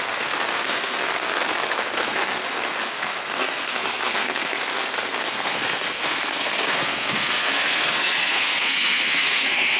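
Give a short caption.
Heavy rain falling steadily on pavement, grass and trees, an even wet hiss.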